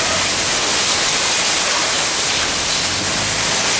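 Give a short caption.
Steady, loud hiss and rumble of a running palletizing line with its conveyors, with no distinct knocks or rhythm standing out.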